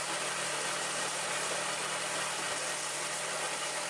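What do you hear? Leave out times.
Screw and bonded-washer assembly machine running at production speed: the vibratory bowl feeder hums while 5.5 × 100 mm screws rattle and hiss around the bowl and along the feed track, over the assembly head's running mechanism. The noise is a steady, dense rattle and hiss with a few constant tones.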